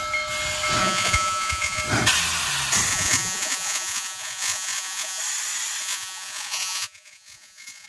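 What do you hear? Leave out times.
Union Pacific Big Boy 4014, a 4-8-8-4 articulated steam locomotive, working along steadily.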